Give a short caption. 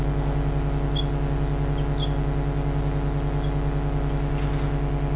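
Marker squeaking on a whiteboard in short, faint, high chirps as words are written, over a steady electrical hum.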